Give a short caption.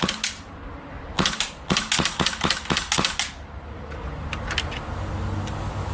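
WE FPG gas blowback airsoft pistol, fitted with a 3D-printed ABS lower, firing two rapid strings of shots: about a dozen.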